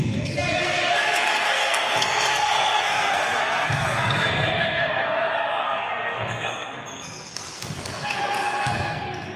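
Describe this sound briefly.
Live basketball game sound in an echoing gym: the ball bouncing on the hardwood court amid players' voices calling out on the court.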